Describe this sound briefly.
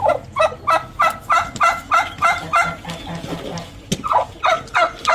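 Domestic geese honking in repeated bouts.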